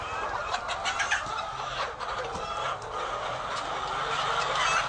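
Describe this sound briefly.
A large flock of white laying hens calling all at once, a steady din of overlapping clucks and squawks.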